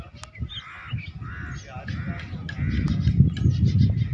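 Several crows cawing over and over, the calls overlapping, above a low, uneven rumble.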